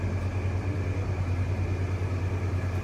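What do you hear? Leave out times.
Juki industrial sewing machine's motor humming steadily.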